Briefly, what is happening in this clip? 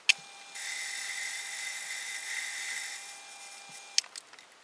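Small metal lathe turning an aluminium rod, a steady high hiss with a whine, broken by two short dropouts.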